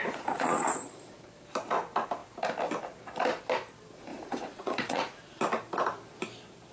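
Hands slapping and tapping the hard plastic button panel of a Little Tikes 3-in-1 activity walker: irregular knocks and clacks, a dozen or so spread unevenly, some in quick pairs. It opens with a short falling tone as the panel lights up.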